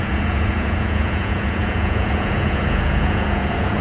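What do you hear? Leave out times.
Diesel engines of a fire engine (a Spartan MetroStar pumper) and a tractor-drawn aerial ladder truck running at low speed as they come closer. The steady low rumble grows somewhat louder.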